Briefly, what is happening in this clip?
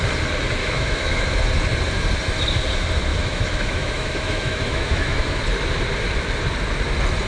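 Electric indoor go-kart on the move, its motor whine rising and falling in pitch with speed through the corners, over a steady low rumble of the kart rolling on the track.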